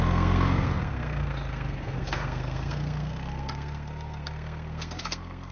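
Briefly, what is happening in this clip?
An engine running steadily, with a faint slowly rising whine over it and a few sharp clicks.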